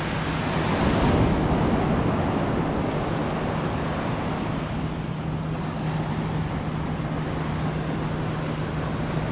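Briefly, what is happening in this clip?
Ocean surf breaking and washing up a sandy beach in a continuous rush.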